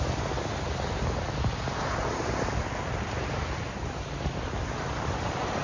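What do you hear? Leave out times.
Steady wash of small waves breaking on a sandy beach, mixed with wind rumbling on the microphone.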